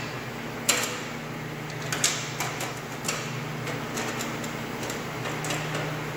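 Band saw's stainless steel table being shifted and fitted into place by hand: scattered metal clicks and knocks, ending in one loud clunk, over a steady low hum.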